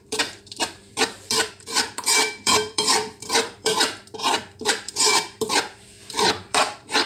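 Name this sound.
utensil on bowl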